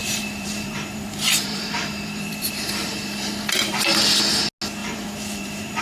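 Plastic ruler and set squares handled on paper: faint rubbing and sliding, with a short clatter of clicks about three and a half seconds in as the instruments are lifted and set down.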